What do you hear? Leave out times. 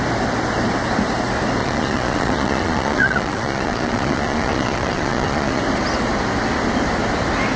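Grey heron giving harsh, croaking "gyaa" calls over a steady background rumble and hiss.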